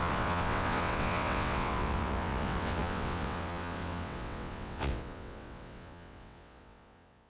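Street background noise that slowly fades away. A car door latch clicks faintly about two and a half seconds in, and the door shuts with a single sharp thump a little after four and a half seconds in.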